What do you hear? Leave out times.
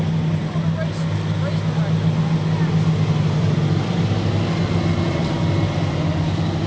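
A pack of stock cars running together around a short oval, their engines making one steady, loud drone.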